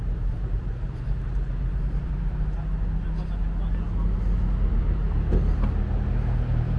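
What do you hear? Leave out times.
A motor vehicle's engine running.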